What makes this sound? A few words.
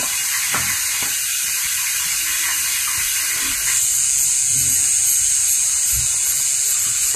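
animal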